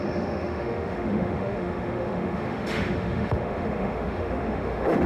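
PATH PA-5 subway car coming to a stop at a station platform: a high brake and wheel squeal fades out in the first second, leaving the car's steady rumble and hum with a couple of light clicks. Near the end a sudden loud clatter as the sliding doors open.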